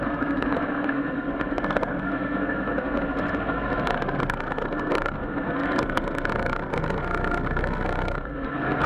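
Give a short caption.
Royal Enfield Classic 350's single-cylinder engine running steadily as the motorcycle rides along, heard close from a camera mounted on the bike.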